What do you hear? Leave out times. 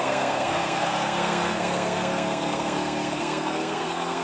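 1960s Ford Mustang's engine revving through a burnout, the rear tyres spinning.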